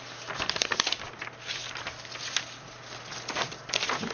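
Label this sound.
handling noise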